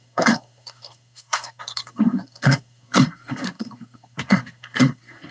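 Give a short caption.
Irregular plastic clicks and clacks of LEGO train carriages being handled by hand, set down on plastic track and coupled together, about a dozen sharp knocks spread unevenly, over a faint low steady hum.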